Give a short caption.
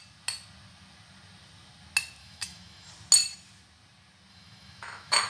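Metal spoon clinking and scraping against ceramic dishes as fried cashew pieces are pushed off a plate into a bowl.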